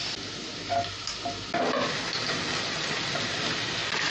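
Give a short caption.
Hot oil sizzling in non-stick pans as minced garlic fries.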